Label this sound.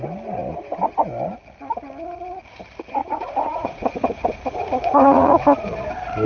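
chicken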